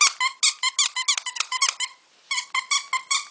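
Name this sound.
squeaky toy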